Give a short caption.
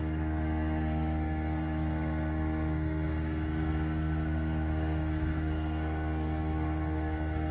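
Airbus A319's CFM56 turbofan engine at climb power, heard from inside the cabin beside the engine. It makes a loud, steady drone carrying the engine's buzzsaw, many steady pitched tones stacked together over a deep hum.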